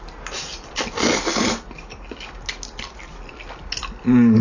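A person slurping and chewing instant noodles, with one long noisy slurp about a second in and small wet clicks of chewing around it. A short hum of the voice near the end.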